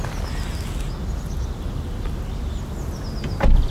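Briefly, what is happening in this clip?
Car door opening with a few sharp clicks.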